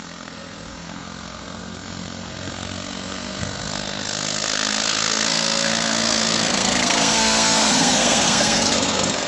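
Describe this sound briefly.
Clinton two-stroke 3 hp engine in a home-built pedal car running under way, its pitch rising and falling with the throttle.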